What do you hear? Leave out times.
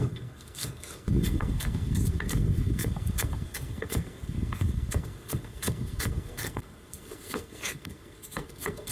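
Cleaver chopping on a wooden cutting board.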